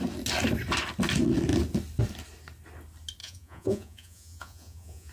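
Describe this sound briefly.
Paper pages of a LEGO instruction booklet rustling as a page is turned.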